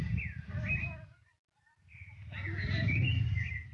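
Birds chirping in short, gliding calls, over a louder low rumble of wind or movement on the microphone; the sound drops out briefly about halfway through.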